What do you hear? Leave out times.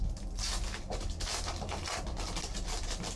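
Foil trading-card pack wrapper being torn open and crinkled by hand: a run of short crackling rips.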